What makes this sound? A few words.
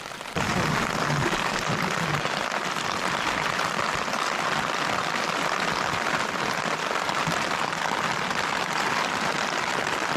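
rain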